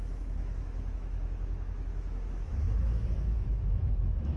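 Tour boat under way: its engine running steadily with water and wind noise, and a low rumble that swells about two and a half seconds in.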